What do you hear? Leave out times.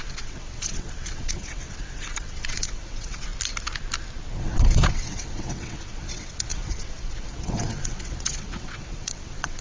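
Climbing gear clinking and jangling: metal carabiners and nuts on a climber's rack knocking together as he moves, with irregular clicks throughout.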